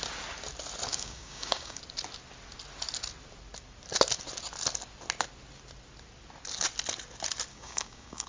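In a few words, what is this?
plastic bag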